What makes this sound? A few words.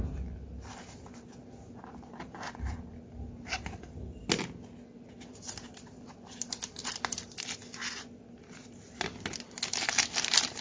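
wrapping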